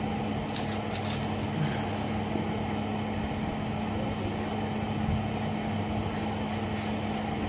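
Steady low machine hum with a constant tone and a few faint ticks.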